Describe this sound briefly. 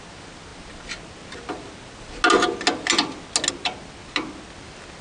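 Light metallic clicks and clinks of a hand tool and wire terminals being worked on a tractor's wiring, scattered through.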